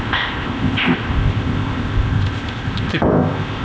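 Sharp clicks of a pool shot: the cue striking the cue ball, then billiard balls clicking together about a second in, and two more knocks near the end. A steady low hum runs underneath.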